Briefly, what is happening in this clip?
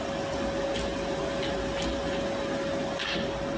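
Vacuum cleaner motor running steadily with a constant hum, broken by a few knocks and clicks.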